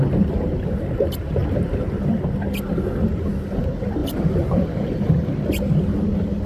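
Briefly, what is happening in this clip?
Pedal boat being pedalled across a lake: steady low churning and splashing of water.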